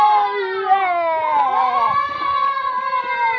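Several long, drawn-out calls overlapping one another, each held for seconds and sliding slowly in pitch, one falling steadily through the middle.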